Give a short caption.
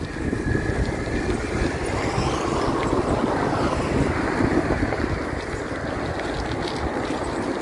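Wind rushing over a phone's microphone as a cyclist rides along a street.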